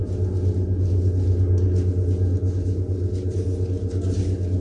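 A broom sweeping a tiled floor, its bristles giving faint short swishes now and then, over a steady low electrical-sounding hum.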